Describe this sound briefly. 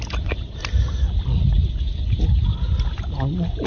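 Shallow water sloshing and trickling, with scattered small clicks, as hands work through the water and mud, over a steady low rumble.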